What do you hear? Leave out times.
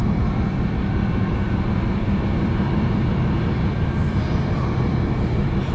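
MARTA rapid-transit railcar running at speed, heard from inside the car: a steady, loud low rumble of wheels on rail.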